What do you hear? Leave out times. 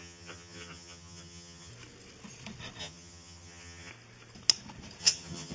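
Scattered light clicks and small metallic knocks of hand work on a motorcycle's engine as a new oil filter is fitted onto its mount and turned by hand.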